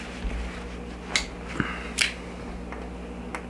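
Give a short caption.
A few sharp clicks and taps from a metal carabiner, cord and a folding pocket knife being handled on a wooden table, with some brief rustling of cord, over a steady low hum.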